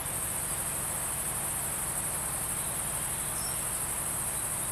Soundscapes > Nature
Amb Afternoon
Recorded in a small village in the mountains with a Zoom H6n
birds, nature